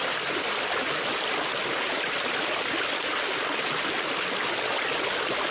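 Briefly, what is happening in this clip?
Shallow stream running over a small drop between rocks and branches: a steady, even rush and splash of water.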